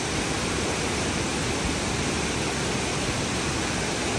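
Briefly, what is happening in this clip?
Steady rushing noise at an even level.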